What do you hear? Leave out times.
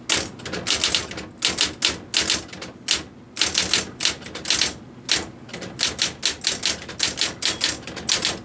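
Sears Best Corrector electric typewriter, a Brother-made type-bar machine from about 1978, being typed on: runs of quick key and type-bar strikes with short pauses between words.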